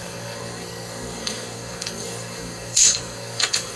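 A single sharp click about three seconds in, then two fainter clicks just after: small hardware being handled, a cap-head screw knocking against the plastic bulkhead brace as it is fitted into its hole. A low, steady hum underneath.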